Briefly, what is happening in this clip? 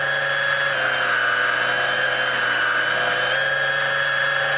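Radio-controlled model boat's motor whining steadily, heard up close from the camera on board.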